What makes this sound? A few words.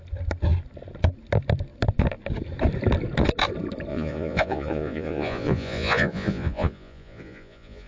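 scuba bubbles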